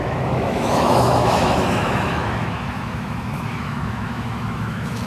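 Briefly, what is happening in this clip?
Road traffic: vehicles passing by over a low, steady engine hum.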